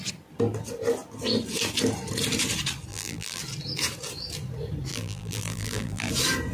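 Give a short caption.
Paper being handled and folded by hand: irregular rustling and crackling as the sheet is moved and creased.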